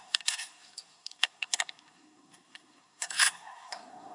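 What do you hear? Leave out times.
Metallic clicks and clacks of an Uberti replica Model 1894 Winchester lever-action rifle being handled and loaded, with .38-55 cartridges pushed in through the loading gate.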